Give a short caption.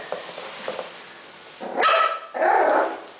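Small Yorkshire Terrier barking at a rubber chicken toy.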